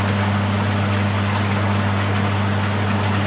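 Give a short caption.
Maytag Atlantis top-load washing machine starting agitation.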